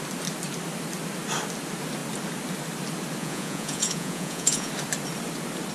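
Steady background hiss with a few small metallic clinks of climbing gear such as carabiners: one about one and a half seconds in, then three more between four and five seconds in.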